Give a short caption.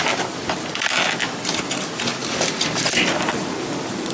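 Small plastic parts of a Bandai G-Frame model figure clicking and tapping as they are handled and fitted together, in scattered irregular clicks.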